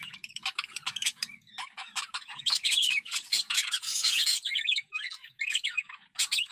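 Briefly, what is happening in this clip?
Male budgerigar warbling in breeding condition: a fast, rambling chatter of squawks, clicks and chirps.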